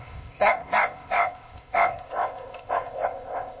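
A dog barking repeatedly, about nine short barks at roughly two a second.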